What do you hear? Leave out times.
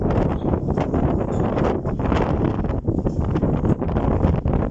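Wind buffeting the phone's microphone: a steady low rumble with constant crackling gusts.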